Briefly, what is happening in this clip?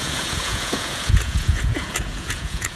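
Vegetables sizzling in a steel pan over an open wood fire, a steady frying hiss.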